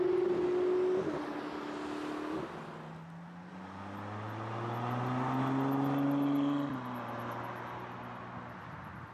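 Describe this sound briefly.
Several Ferrari supercars accelerating hard as they pass one after another.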